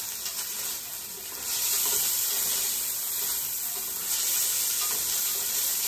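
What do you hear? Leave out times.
Marinated tuna pieces sizzling as they fry in hot oil in a stainless steel pot, with a spatula stirring and scraping them about.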